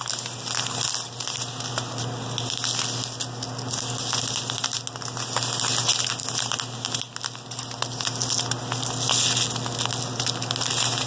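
Small clear plastic bags of diamond-painting drills crinkling as they are handled and swapped one after another, in irregular crackles over a steady low hum.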